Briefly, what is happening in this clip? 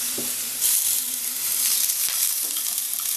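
Potato slices and shrimp sizzling in oil in a non-stick frying pan, with chopsticks clicking and scraping against the pan as they are stirred.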